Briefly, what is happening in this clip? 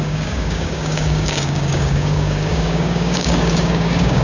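Jeep CJ7 engine running under load as the Jeep crawls up a brushy slope, its revs rising and falling. Sharp crackles of brush and scrapes under the tyres.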